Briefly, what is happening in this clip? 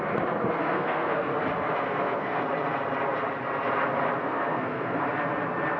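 Jet airliner's engines as it climbs out after takeoff and passes close overhead.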